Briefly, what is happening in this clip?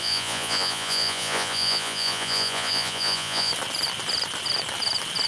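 Insects calling.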